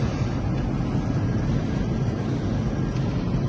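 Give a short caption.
Steady, loud roar of an airliner in flight heard from inside the passenger cabin: engine and airflow noise with a deep rumble, unbroken throughout.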